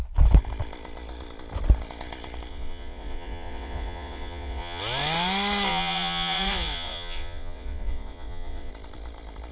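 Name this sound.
chainsaw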